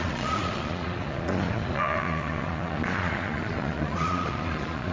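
A dog barks in short calls about once a second while running an agility course, with a sharp thud near the end.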